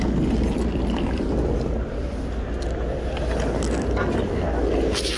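Wheels of a hard-shell suitcase rolling over stone paving tiles, a steady rumble broken by small irregular clicks as they cross the joints.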